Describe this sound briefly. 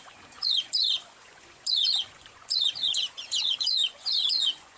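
A colony of yellow white-eyes (kecial kuning) chirping: dense, overlapping runs of short, high, down-slurred chirps with brief gaps. It is a training (masteran) recording meant to get caged white-eyes to start singing.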